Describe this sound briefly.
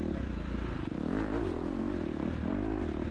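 Dirt bike engine being ridden hard off-road, revving up and falling back again and again as the throttle is worked, with some clattering.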